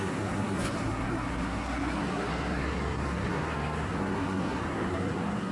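Car engine idling, a steady low hum.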